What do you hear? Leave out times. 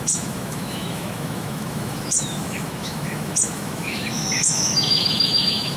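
Birds singing.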